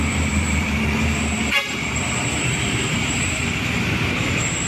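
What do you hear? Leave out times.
Diesel engines of heavy trucks labouring up a steep grade as they pass in turn, among them a Hino wingbox truck, with a steady low engine drone.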